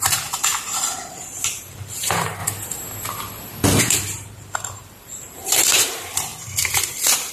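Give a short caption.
Handling noise from wires, alligator clips and paper tape: irregular clicks and rustles as the clip connection on the mains leads is wrapped in tape.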